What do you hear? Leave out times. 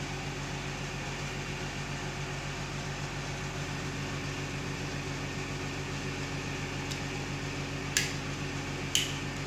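Ambrich modular wall switch's rocker flicked on and off.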